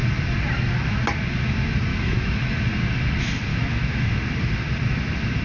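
Steady low engine rumble, with one sharp click a little over half a second in and a brief hiss about halfway through.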